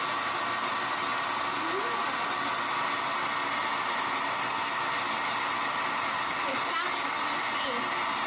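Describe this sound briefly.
Handheld Revlon hair dryer running steadily on hot air to melt wax crayons.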